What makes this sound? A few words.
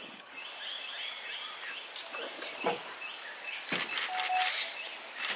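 ambience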